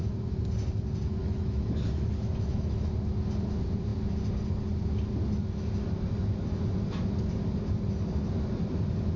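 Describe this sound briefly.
Rail passenger car running, heard from inside the car: a steady low rumble with a steady hum under it.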